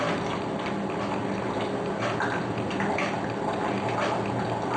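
Metal ladle scooping soup from a saucepan and pouring it into a bowl: faint scattered clinks and liquid sounds over a low steady hum.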